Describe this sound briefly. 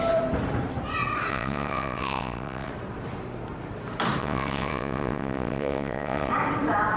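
R160 subway train's motor whine falling in pitch and fading as the train comes to a stop, over platform noise with voices.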